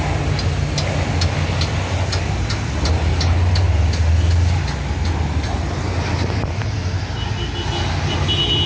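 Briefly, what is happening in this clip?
Pressure washer running with a steady low hum while its water jet sprays against a car's wheel and wheel arch.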